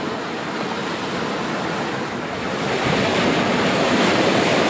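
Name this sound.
ocean surf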